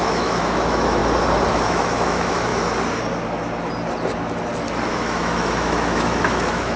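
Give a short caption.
Outdoor air-conditioning condensing unit running, its fan and compressor giving a steady whooshing noise with a low hum; the R-410A system is badly undercharged from a refrigerant leak.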